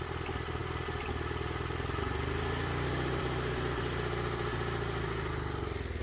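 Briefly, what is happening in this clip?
1978 Sears GT/18 lawn tractor engine idling as it warms up.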